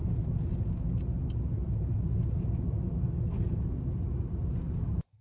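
Loud, steady low rumble of road noise inside a moving car, cutting off suddenly near the end.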